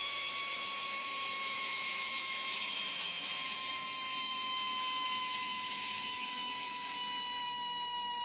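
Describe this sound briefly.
Power drill running nuts up threaded clamp bolts.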